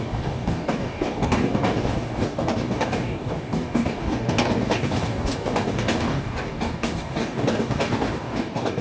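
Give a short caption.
Archana Express passenger train passing on the adjacent track, its coach wheels clattering steadily over the rail joints with a continuous rolling rumble.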